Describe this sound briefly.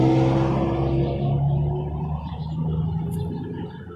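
A road vehicle passing on the street.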